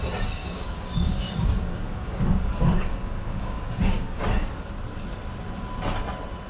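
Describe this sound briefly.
MBTA Green Line light-rail car running along its tracks, heard from inside the front of the car.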